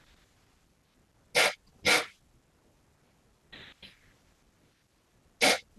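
Two pairs of short, forceful nasal exhalations, the double kapalbhati breaths of yoga breathwork. The breaths in each pair come about half a second apart, one pair a little over a second in and one pair near the end. Between the pairs there is a faint hiss of an ujjayi inhalation drawn through a narrowed throat.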